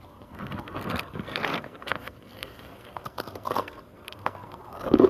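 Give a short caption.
Chewing a crunchy whole-grain cereal bar.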